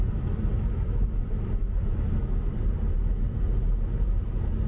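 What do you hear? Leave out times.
Steady rumble of road and engine noise heard inside a car's cabin while it drives at highway speed.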